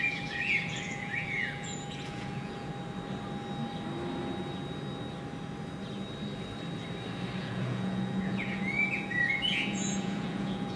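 Small birds chirping in quick bursts, once at the start and again near the end, over a steady outdoor background hum with a thin steady tone.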